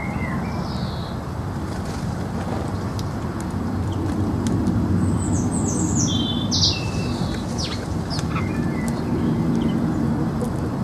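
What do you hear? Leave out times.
Small songbirds chirping in short, scattered calls, with bursts of wing flapping and a few sharp taps as a greenfinch and a house sparrow come and go at a wooden nest box.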